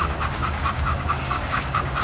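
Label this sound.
dog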